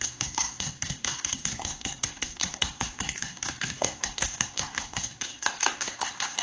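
A metal fork beating raw egg yolks and a whole egg in a mixing bowl: quick, even strokes that tick against the bowl, about five or six a second.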